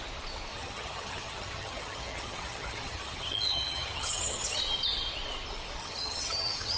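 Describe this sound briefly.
Small birds chirping and calling in scattered clusters over a steady background hiss.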